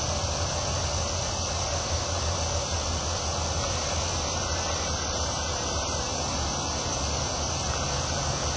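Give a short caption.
Steady insect chirring, crickets, over a low steady hum.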